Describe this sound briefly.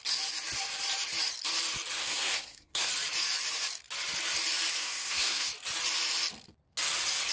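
DeWalt angle grinder with a sanding disc running against an ipe wood axe handle: a steady motor whine under a loud, rasping sanding noise. The sound breaks off abruptly for a moment several times.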